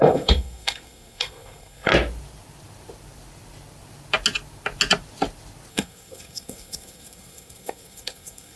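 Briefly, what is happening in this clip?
Hard plastic and metal parts of a portable Sony TV knocking, clicking and rattling as the set is taken apart by hand and the cabinet is lifted off the chassis and set down on a wooden bench.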